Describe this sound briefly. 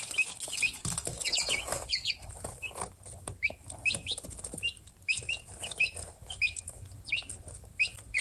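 Baby silkie chicks peeping.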